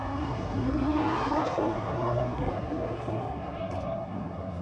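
A car engine running, swelling to its loudest about one and a half seconds in, then easing off.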